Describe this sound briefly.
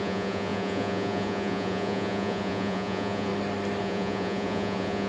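Steady electrical hum of several constant low tones over a faint even hiss: quiet room tone with no one speaking.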